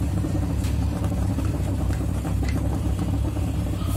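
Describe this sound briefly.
A steady low hum runs throughout, with a few faint light taps and scrapes from a wooden spatula stirring milk and vermicelli in a pan.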